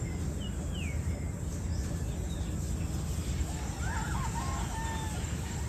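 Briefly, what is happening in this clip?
Outdoor evening ambience: many birds calling with short, repeated chirps and whistles, over a steady high insect whine and a constant low rumble.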